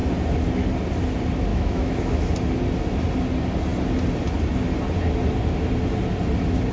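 Cabin running noise of an REM electric light-metro train in motion: a steady low rumble with a faint, on-and-off hum from the drive.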